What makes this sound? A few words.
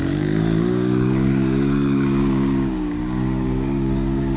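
vehicle engine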